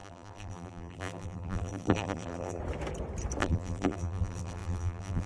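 Metal ID tags on a dog's collar jingling as a Pembroke Welsh Corgi puppy trots on a leash, with irregular knocking footsteps of shoes and paws on wooden boards. A steady low rumble runs underneath.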